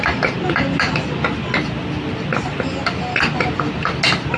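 A metal spoon tapping and scraping against a small plastic cup, knocking onion powder out into a mixing bowl. It makes a run of sharp, irregular clicks, two or three a second, with a short lull about halfway through.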